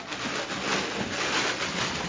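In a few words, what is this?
play tunnel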